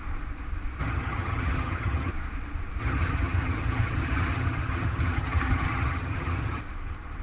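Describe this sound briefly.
Wind buffeting the microphone of a mountain bike's action camera in a steady low rumble, over the noise of the bike's tyres rolling down a rough dirt track. The noise rises and falls unevenly with speed and the bumps.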